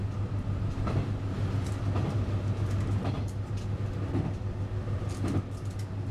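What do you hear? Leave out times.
Tosa Kuroshio Railway 9640 series diesel railcar running on plain track: a steady diesel engine drone with irregular clicks from the wheels on the rails.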